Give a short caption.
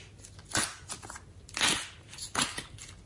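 Crackling and sharp irregular clicks of a thin plastic heart-shaped clay container being pressed and flexed while the clay is pried out of it, along with the clay tearing.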